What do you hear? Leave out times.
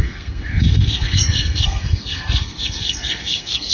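Black drongos at the nest calling with high chirps.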